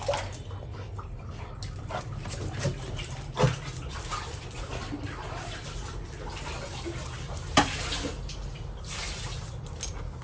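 A Labrador retriever tugging at a towel and carrying it off: scattered rustles and small knocks, with two sharp knocks, one about a third of the way in and one about two-thirds in, over a steady low hum.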